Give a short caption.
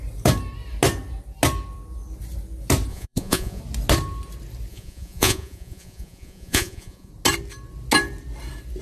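A heavy cleaver chopping a cow's foot into pieces on a wooden chopping block.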